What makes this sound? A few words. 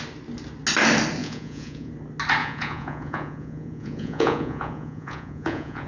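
hand tools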